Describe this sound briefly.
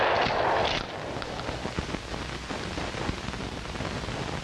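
Shotgun firing a rifled slug.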